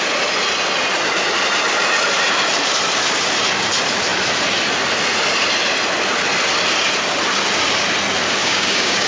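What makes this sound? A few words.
freight train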